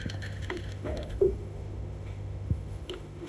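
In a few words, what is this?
water pouring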